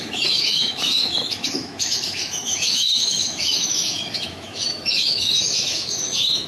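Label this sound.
lovebird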